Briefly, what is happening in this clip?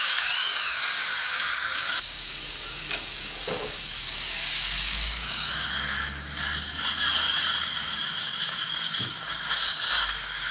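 Dental implant handpiece drilling an implant site in the upper jaw, its high whine repeatedly rising and falling in pitch.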